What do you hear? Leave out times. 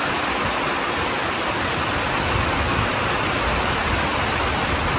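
Steady rain falling, an even hiss of drops on the ground and leaves.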